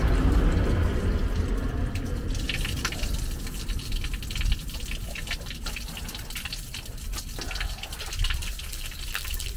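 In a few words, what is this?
water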